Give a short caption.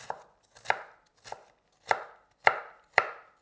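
Kitchen knife cutting a carrot on a wooden cutting board: sharp knocks of the blade through the carrot onto the board.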